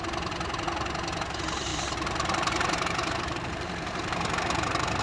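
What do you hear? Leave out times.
English Electric Class 37 diesel locomotives working under power, their V12 engines running steadily and growing louder as they come closer.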